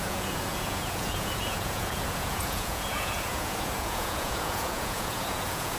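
Steady outdoor background noise with a low rumble and a few faint, short bird chirps.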